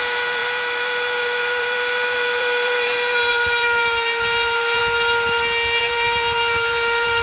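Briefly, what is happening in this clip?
Dremel rotary tool with a small abrasive stone running at high speed, grinding the acrylic of an orthodontic Bionator appliance.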